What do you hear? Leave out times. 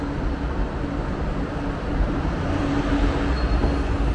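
Escalator running while being ridden downward: a steady mechanical hum over a low rumble.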